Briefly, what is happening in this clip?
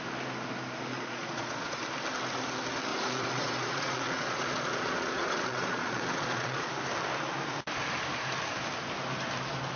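Model trains running on the layout.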